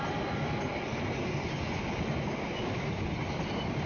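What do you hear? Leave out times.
Passenger train passing close by.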